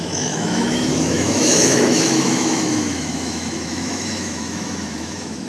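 Off-road vehicle's engine working over rough ground, its pitch rising then falling, loudest about one and a half seconds in before easing off.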